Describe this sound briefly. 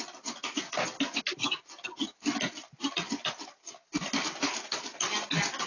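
Stainless steel spoon stirring coconut oil and lye solution in a plastic bowl, clicking and scraping against the sides in quick, irregular strokes with a couple of short pauses; the raw soap is being mixed toward light trace.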